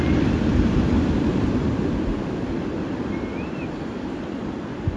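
A faint whistled weka call, a single rising-then-falling note about three and a half seconds in, over a steady rushing background noise. A soft low thud comes near the end.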